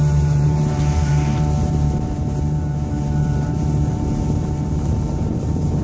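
Small speedboat under way at speed: the engine drones steadily under the rush of water and wind on the microphone.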